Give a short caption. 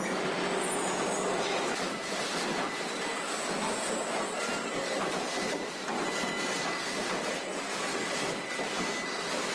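Car body-shop production line: ABB industrial robot arms moving and welding steel car body shells, a steady mechanical noise with faint thin whines.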